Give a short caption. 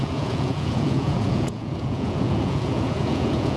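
A ferry's engine drones steadily as the ship gets under way, with rushing water from the wake and heavy wind buffeting the microphone. The roar dips briefly a few times.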